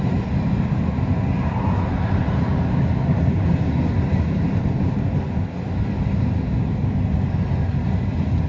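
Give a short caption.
Freight train of gondola, box and tank cars rolling past at a steady pace: a continuous low rumble of steel wheels on the rails.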